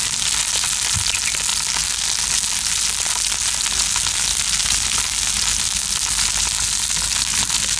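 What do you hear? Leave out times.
Fish frying on a metal pan over a wood fire: a steady sizzling hiss with fine pops and crackles throughout.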